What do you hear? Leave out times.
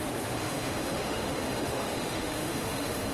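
Freight train of autorack cars rolling past on a curve: a steady rumble and clatter of steel wheels on rail, with high-pitched wheel-flange squeal that comes and goes as the wheels grind through the curve.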